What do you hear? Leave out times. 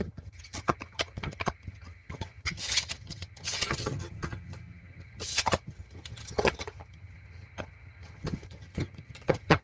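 Hand tools and wood pieces being handled on an OSB stair tread: irregular knocks, taps and clicks.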